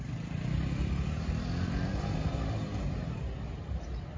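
A motorcycle engine passing close by in street traffic, its pitch rising and then falling through the middle, over a steady low traffic rumble.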